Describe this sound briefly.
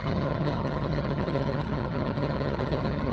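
Compact tractor engine running under load while a tractor-mounted rotavator churns through grass and soil, a steady mechanical clatter.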